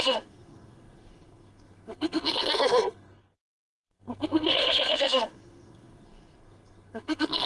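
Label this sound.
goat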